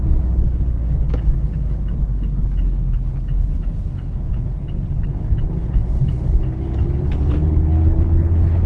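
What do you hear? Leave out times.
2017 Mazda Miata RF's 2.0-litre four-cylinder engine and road rumble heard inside the closed cabin while driving.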